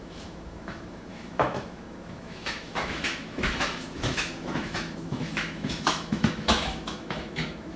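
Irregular light knocks and clicks of someone walking through a kitchen with a phone: footsteps on the hard floor and handling of the phone. A single knock about two seconds in, then a cluster of several a second through the middle, over a faint steady hum.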